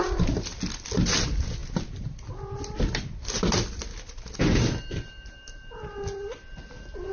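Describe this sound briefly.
Kittens at play: about five short cat calls, each dipping and rising in pitch, mixed with sharp clicks, knocks and scuffling as they tussle.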